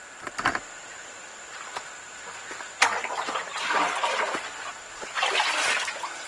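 A plastic bucket being scooped through muddy standing water to bail out a flooded pit, with two stretches of sloshing and splashing, about three and five and a half seconds in. A couple of light knocks about half a second in.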